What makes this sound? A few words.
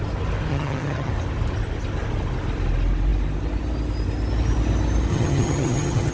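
truck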